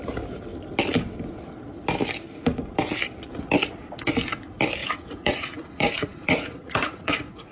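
A spoon knocking and scraping grated radish off a plastic bowl into a pot of hot pickling liquid. It makes a run of sharp, irregular clacks, about two or three a second.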